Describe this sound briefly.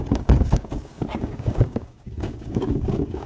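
Shrink-wrapped trading-card boxes being lifted out of a cardboard case and set down on a table.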